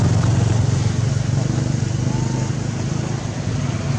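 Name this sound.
engine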